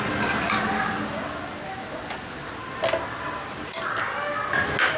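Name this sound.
spoon on glass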